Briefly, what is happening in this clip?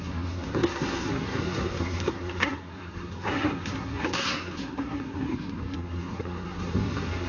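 Hydraulic excavator's diesel engine running steadily while its demolition grapple breaks up a brick and concrete building, with repeated crashes and clatter of concrete and debris falling.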